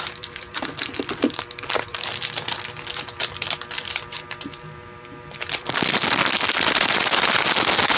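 Clear plastic snack packet crinkling and crackling as it is handled. About six seconds in, a much louder, dense, continuous crackling starts and keeps going.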